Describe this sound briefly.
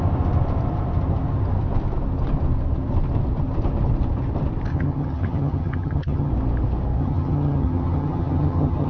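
Steady engine and road rumble inside a moving bus, with a faint steady hum and a few light clicks.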